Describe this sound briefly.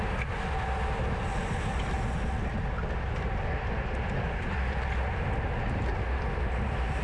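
Steady rush of wind over a bicycle-mounted action camera's microphone while riding at racing speed, with a heavy low rumble.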